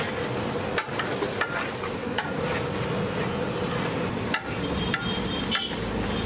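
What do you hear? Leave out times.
A long metal ladle stirs a huge aluminium pot of simmering, sizzling biryani masala gravy, scraping and knocking against the pot with irregular clicks.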